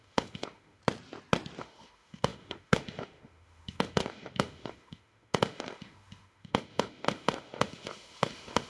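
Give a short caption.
Fireworks.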